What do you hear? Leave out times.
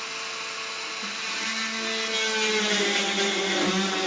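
Small handheld corded rotary tool running with a steady high whine.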